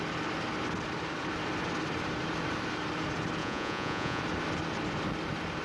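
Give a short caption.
Steady engine drone and road noise inside a moving vehicle's cab at highway speed.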